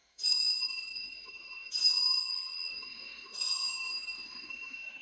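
Altar bell rung three times at the elevation of the consecrated host, each stroke ringing out with clear steady tones and fading before the next; the three rings mark the moment the host is shown to the people at the consecration.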